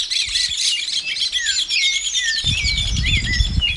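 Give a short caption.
Many small birds chirping and twittering in dense, overlapping calls.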